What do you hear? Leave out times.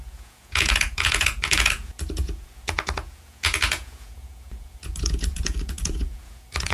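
Typing on a Keychron K4 Pro keyboard fitted with Outemu Lime (Lemon) silent tactile switches. The keystrokes come in uneven runs.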